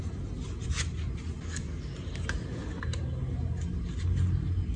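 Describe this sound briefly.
Metal palette knife prying a 3D-printed plastic mold off a cast cement pot: scattered sharp clicks and scrapes as the blade works along the seam.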